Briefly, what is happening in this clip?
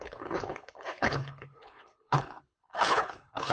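A shop rag scrubbing across a bare steel cart top: a run of rough rubbing strokes, with a couple of short knocks mixed in.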